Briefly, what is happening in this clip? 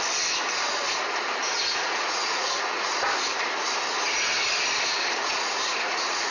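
Bandsaw blade cutting through a thick wooden block: a loud, steady sawing noise that lightens briefly several times as the cut goes on.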